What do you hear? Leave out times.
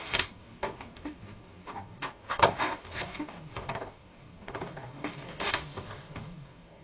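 Irregular metal clicks and taps as a sheet-metal motherboard I/O shield is pushed and snapped into the back of a computer case.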